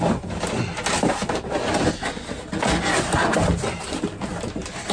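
Cardboard box being opened by hand: flaps pulled and cardboard rustling and scraping, with a few sharper rips and knocks, the loudest about three and three and a half seconds in.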